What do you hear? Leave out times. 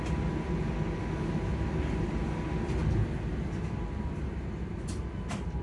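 TTC streetcar running along its track, heard from on board.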